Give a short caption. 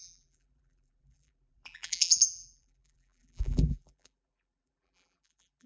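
Pet lovebirds chirping in short bursts of high, quick chirps.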